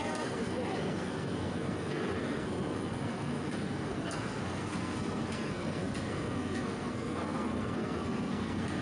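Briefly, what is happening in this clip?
Steady city street traffic noise.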